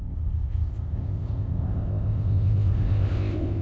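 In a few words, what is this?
vehicle engine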